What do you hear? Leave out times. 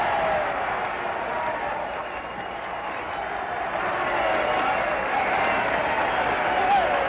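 Bowling crowd held silent under a steady low hum.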